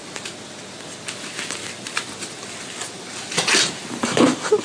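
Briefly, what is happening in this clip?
Two Abyssinian cats play-fighting on a foam mattress: light scratches and rustles of paws on the fabric.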